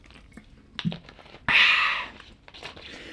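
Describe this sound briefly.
A man drinking from a plastic bottle, with faint gulps and swallowing clicks.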